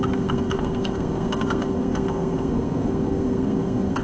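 Typing a password on a computer keyboard: quick runs of key clicks for about two seconds, a pause, then a few more keystrokes near the end. A faint steady hum runs underneath.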